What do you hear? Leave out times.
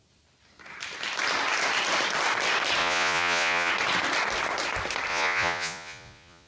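The last piano chord dies away.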